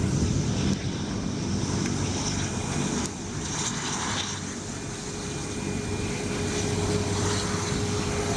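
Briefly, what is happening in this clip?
An airplane's engines running loudly and steadily.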